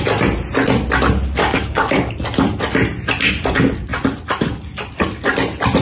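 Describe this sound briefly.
Rottweiler puppy eating a wet mix of rice and vegetables from a steel bowl.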